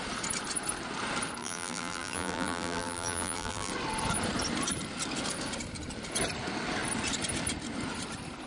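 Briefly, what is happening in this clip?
Homemade radio-controlled hydraulic bulldozer crawling over dirt: its metal tracks clatter and squeak over the sprockets and rollers as it runs.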